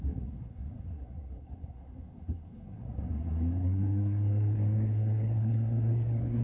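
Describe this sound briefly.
Car engine and road noise heard from inside the cabin while driving along a town street.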